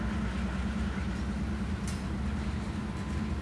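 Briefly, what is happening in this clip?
Freight locomotive horn on Union Pacific GE ES44AC-H UP 2750 sounding a long blast, a short one and a long one.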